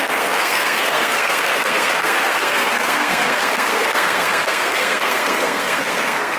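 An audience of students and guests applauding, a dense, steady clapping that eases off slightly near the end.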